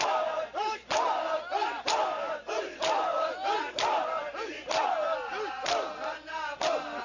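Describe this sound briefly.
Crowd of men chanting in mourning while beating their chests in matam.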